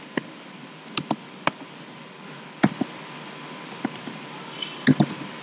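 Computer keyboard keystrokes: slow, irregular typing, single clicks spaced a second or so apart, then quicker pairs and a short cluster near the end.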